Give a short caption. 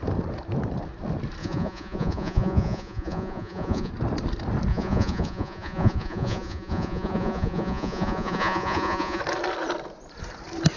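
Cannondale mountain bike ridden over a rooty dirt trail: a continuous rumble of tyres on dirt with many quick knocks and rattles from the bike jolting over roots and bumps, and wind on the microphone.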